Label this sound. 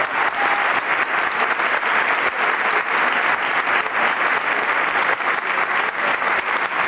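applause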